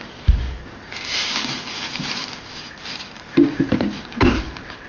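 A plastic cooler box being opened. A dull thump comes about half a second in as the latch and lid give, then plastic bags rustle inside for a couple of seconds, then two sharp knocks near the end as something is taken out.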